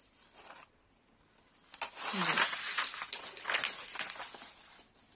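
Crackling rustle of a diamond painting canvas, its plastic cover film and paper, as it is handled and turned over, with a few sharp crackles; it starts about two seconds in and lasts about two and a half seconds.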